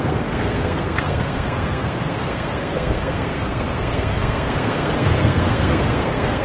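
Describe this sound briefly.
Sea surf washing in and breaking among large boulders on a rocky shore: a continuous rush of water that swells louder now and then as waves come in, with wind buffeting the microphone.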